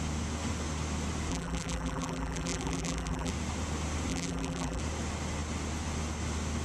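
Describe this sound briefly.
Cessna 152's four-cylinder Lycoming engine and propeller running steadily in flight: a constant low drone with an even rushing noise, heard inside the small cabin.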